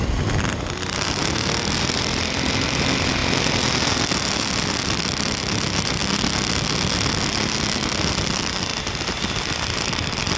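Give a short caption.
Motorcycle engine running under way, with heavy wind rushing over the camera microphone.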